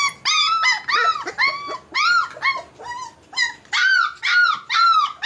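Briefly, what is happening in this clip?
A litter of German Shepherd puppies crying together.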